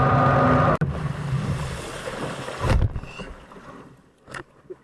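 Electric jet drive of a home-built jet kayak running with a steady whine over rushing water, cut off abruptly about a second in. The hull then coasts with water washing along it, a dull thump about three seconds in as the bow runs into the riverbank, and it falls quiet apart from small splashes.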